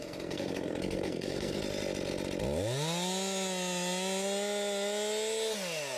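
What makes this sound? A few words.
chainsaw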